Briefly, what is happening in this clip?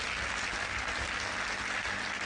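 Audience applauding, a dense patter of many hands that slowly dies down.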